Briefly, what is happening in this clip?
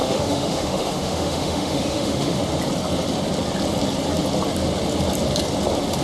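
Ambient mix of steady heavy rain and a crackling fire: a continuous hiss of water with scattered sharp crackles.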